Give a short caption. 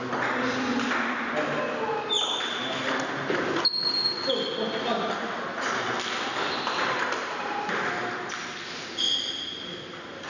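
Table tennis balls striking tables and bats: a steady scatter of short, high pings from the rallies in the hall, over background chatter.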